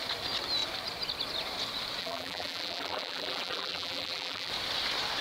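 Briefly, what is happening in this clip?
Leaves and plant stalks rustling and brushing as someone creeps slowly through dense vegetation.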